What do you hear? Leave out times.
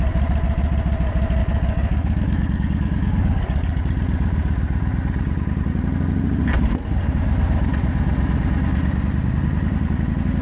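Royal Enfield Bullet's single-cylinder engine running as the motorcycle rides through traffic, with a fast, steady low pulsing from the exhaust.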